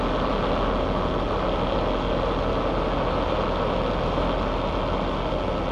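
Ultra Heavy-Lift Amphibious Connector (UHAC) prototype running, a steady, even mechanical noise from its drive and its chain-linked track of flotation pads.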